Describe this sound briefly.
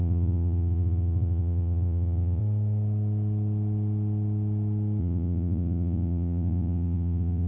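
A seaplane's turboprop engine and propeller droning steadily during the climb, heard inside the cabin: a loud low hum with a stack of higher overtones that slowly swell and fade.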